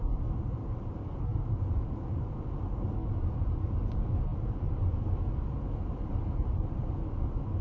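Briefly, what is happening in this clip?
Steady road noise heard inside a car cruising at highway speed, about 70 mph: a low, even rumble.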